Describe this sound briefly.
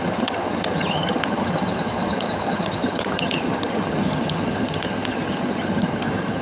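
Wood fire crackling under a cast-iron pot: scattered, irregular sharp pops and snaps over a faint steady background.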